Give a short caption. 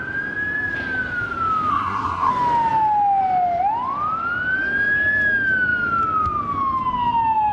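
Police van's siren wailing slowly.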